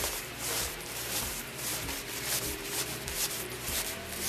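Fabric rustling and swishing as a large, bulky sleeping bag is crammed by hand into its stuff sack, in repeated shoves.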